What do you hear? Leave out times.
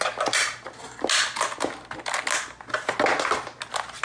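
Plastic bubble wrap crinkling and rustling as a mechanical keyboard is slid out of it and turned over, with irregular knocks of the plastic keyboard being handled.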